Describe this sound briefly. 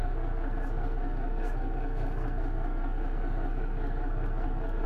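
Mercedes-Benz Citaro Facelift city bus engine running steadily, heard from on board the bus.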